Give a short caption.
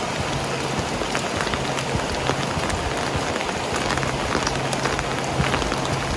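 Steady rain falling, with many sharp drop hits close by standing out from the even hiss.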